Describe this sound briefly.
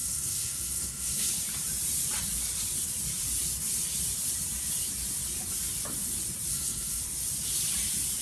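Chalkboard eraser rubbing steadily across a chalkboard, wiping off chalk writing.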